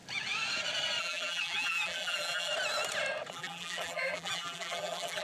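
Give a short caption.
Toy State CAT remote-control toy excavator's small electric gear motors whining as its drive levers are pushed, the pitch wavering as they run and stopping and restarting several times.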